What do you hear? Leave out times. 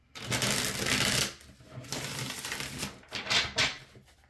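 A deck of cards being shuffled by hand.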